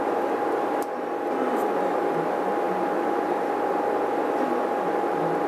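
Steady background hiss of a small room with a faint steady tone through it, and one small click about half a second in.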